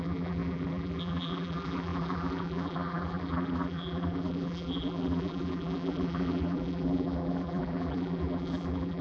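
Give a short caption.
Yamaha FZ 2013 motorcycle's 153 cc single-cylinder engine running under way.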